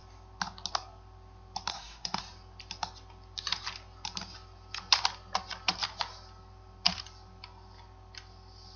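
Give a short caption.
Computer keyboard typing: irregular clusters of keystrokes with short pauses between them, as login details are entered and pasted into a web form.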